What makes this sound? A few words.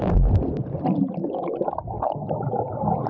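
underwater water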